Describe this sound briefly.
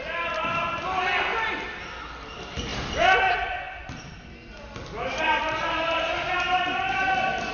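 Basketball dribbling on a gym floor, the bounces echoing around a large hall, with several drawn-out shouting voices.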